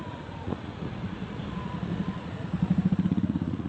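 An engine running steadily with a rapid low putter, getting louder about three seconds in.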